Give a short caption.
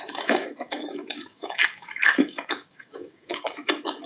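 Close-miked chewing of soft beef fat trimmings in spicy meatball soup: a steady run of irregular short clicks and mouth noises.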